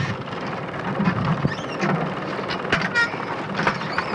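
Steady rumbling noise on an old home-movie sound track, with scattered clicks and a few faint voices.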